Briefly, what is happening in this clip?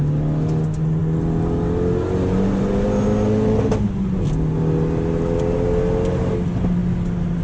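Renault Megane RS turbocharged four-cylinder through an Akrapovič exhaust, on the move. It starts as a low rumble.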